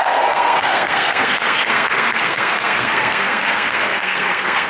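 Audience applauding, a dense patter of many hands clapping that eases off a little toward the end.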